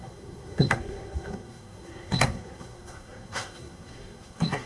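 Sharp XE-A307 cash register keys being pressed one at a time to enter letters, four presses about a second apart, each a short click with a brief high beep.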